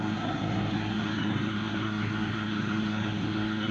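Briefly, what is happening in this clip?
Engine of a Maestro MT 10000 MS generator set, just started with its key switch, running at a steady, even speed. The panel reads about 228 V at 50 Hz, so it is at rated speed and producing power.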